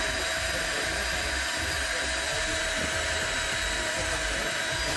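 Cordless battery drill spinning free with nothing in the chuck, its motor whining at a steady speed.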